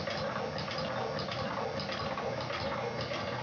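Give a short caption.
Homemade Stirling engine with a walking beam, Scotch yoke and ball bearings running steadily, its linkage giving off an even, rapid mechanical clicking.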